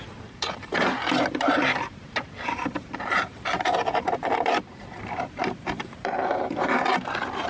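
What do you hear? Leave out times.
Freshwater crayfish (koura) scrabbling inside a plastic chilly bin, its legs and claws scratching and scraping on the plastic walls and ice packs.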